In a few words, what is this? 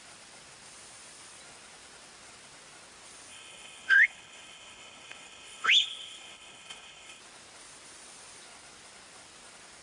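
whistle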